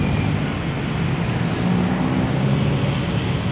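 Low, steady rumble of a diesel locomotive's engine as it moves slowly through the station yard.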